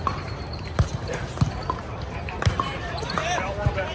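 A volleyball being struck by hands and forearms during a rally: several sharp hits a second or so apart, the loudest about a second in.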